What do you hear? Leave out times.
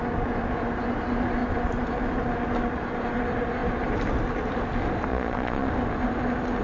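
Nakto F6 electric fat bike riding on throttle alone at about 19 mph: a steady hum from the hub motor and fat tyres on asphalt under a rushing noise.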